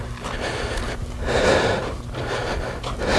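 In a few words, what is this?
horse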